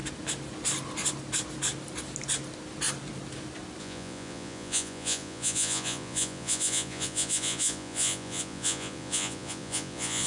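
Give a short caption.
A pen writing capital letters on lined notebook paper.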